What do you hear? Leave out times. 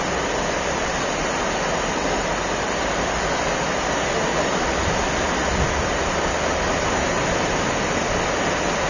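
Small sea waves breaking and washing onto a stony shore: a steady hiss of surf.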